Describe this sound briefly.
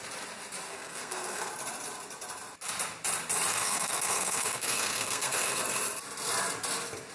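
Coiled resistance wire of a fan heater's heating element being strung around an aluminium element frame: a steady run of metallic rustling, scraping and light clicks as the coil drags over the metal.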